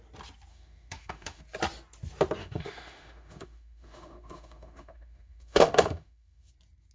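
Hands handling a cardboard Blu-ray box set and its printed inserts: scattered taps, clicks and paper rustles, with the loudest rustle just before five and a half seconds in as a glossy photo print is slid out.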